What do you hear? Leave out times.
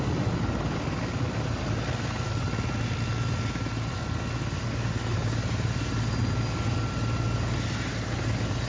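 Erickson S-64 Air-Crane heavy-lift helicopter running steadily: a high, even turbine whine over the low beat of the rotor.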